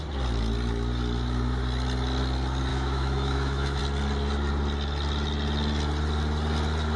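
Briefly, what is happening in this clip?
Chevrolet D10 pickup's Perkins diesel engine, heard from inside the cab as the truck drives along.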